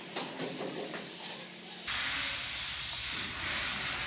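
Hands rubbing and twisting a skateboard hub-motor wheel sleeve, making scraping handling noises. About two seconds in, a loud steady hiss starts abruptly and takes over.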